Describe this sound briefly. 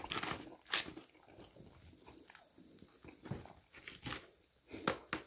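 Close-up chewing and crunching on breaded fried chicken, irregular throughout, with a few louder sharp crunches or clicks.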